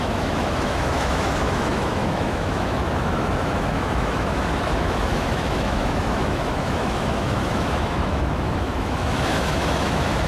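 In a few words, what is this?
waves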